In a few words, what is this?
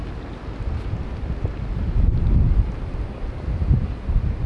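wind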